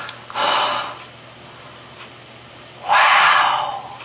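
A man gasping twice in shock, breathy and unvoiced: a short gasp about half a second in, then a longer, louder one about three seconds in.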